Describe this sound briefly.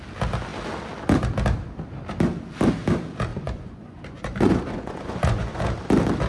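Fireworks display: aerial shells bursting one after another with sharp bangs and booms.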